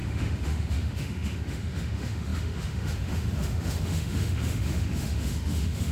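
Freight cars of a passing CSX train rolling by: a steady low rumble of wheels on rail with quick repeated clicks as the wheels cross rail joints.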